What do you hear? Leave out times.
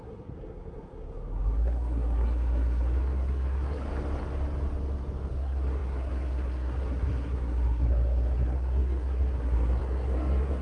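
4x4 driving on a dirt trail.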